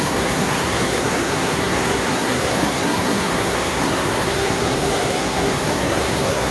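A shallow river rushing over rock ledges and small rapids: a steady, even rush of water.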